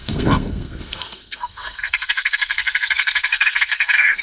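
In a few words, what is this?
animal call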